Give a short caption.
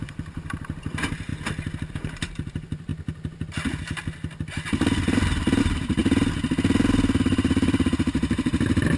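Honda sport quad's single-cylinder four-stroke engine idling with a fast, even pulse.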